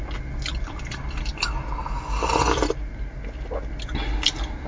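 A person sipping coffee from a metal mug, with one short slurp about two and a half seconds in, among small mouth and mug clicks over a low steady hum.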